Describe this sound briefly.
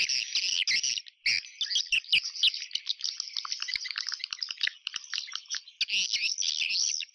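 Swiftlet lure call: a recording of edible-nest swiftlets twittering, a dense, continuous stream of rapid high chirps and trills, played to draw swiftlets into a bird house to nest.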